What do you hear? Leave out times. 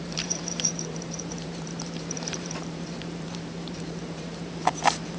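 Young ferret grooming its face: faint licking and small clicks as it licks its paws.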